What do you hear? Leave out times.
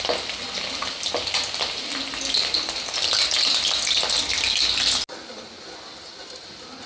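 Maida- and cornflour-coated chicken pieces sizzling and crackling as they deep-fry in hot oil, as more pieces are dropped in and stirred with a slotted spoon.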